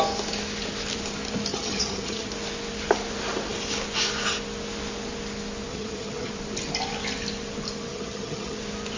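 Black baru monk's bowls knocking lightly as they are handled, with liquid pouring and dripping into a bowl. A low, steady hum runs underneath.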